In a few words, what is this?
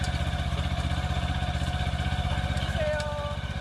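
rotary tiller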